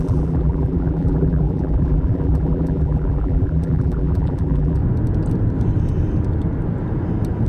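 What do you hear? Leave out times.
Car travelling on an interstate highway: a steady low road and engine rumble.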